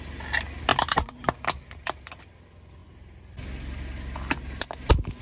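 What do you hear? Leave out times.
A car tyre rolling over and crushing brittle plastic objects: several bursts of crackling and snapping.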